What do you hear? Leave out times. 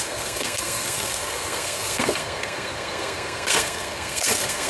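Scattered sharp knocks, more than a dozen at uneven intervals, over a steady background of running water.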